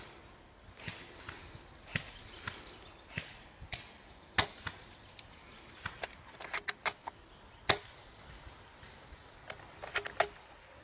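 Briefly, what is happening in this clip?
Airsoft guns firing in a firefight: irregular single sharp snaps.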